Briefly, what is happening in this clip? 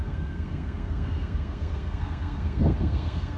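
A freight train's diesel locomotives approach and pass close by.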